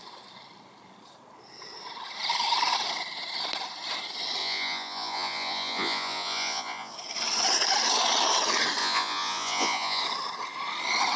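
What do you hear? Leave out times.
Radio-controlled truck driving on asphalt, its motor and tyres swelling and fading as it speeds up, slows and turns.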